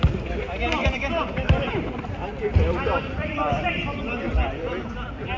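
A football being kicked and bouncing on an artificial pitch: a few sharp thuds, the loudest about one and a half seconds in. Players are shouting and calling across the pitch.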